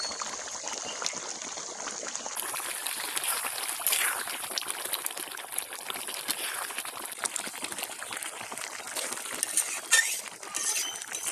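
Thick chicken roast gravy simmering and bubbling in a karai while a spatula stirs it, with small clinks and scrapes against the pan and a few louder clinks about three and a half seconds in and again near the end.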